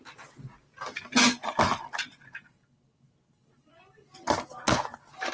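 A few brief knocks, clicks and rustles of objects being handled and set down on a desk, with a silent stretch midway and two sharper clicks near the end.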